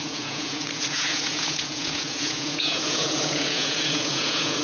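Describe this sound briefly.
A swarm of giant honey bees (Apis dorsata) buzzing around their open comb, a steady low hum, with a few scattered clicks and rustles.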